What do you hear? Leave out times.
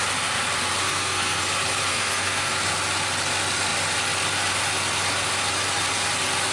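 Versatile 2180 tractor's diesel engine running steadily while it pulls a four-row potato digger through the field.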